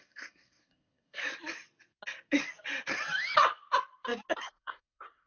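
A man laughing hard in a run of short breathy bursts. The bursts come thick and loud in the middle, with a high squeal about three and a half seconds in, and trail off toward the end.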